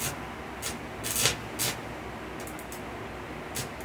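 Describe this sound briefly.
Short, irregular sputtering crackles of an electric arc as a rod is struck against a motorbike's broken steel footrest, from a homemade welder built with a water-and-salt-filled pipe.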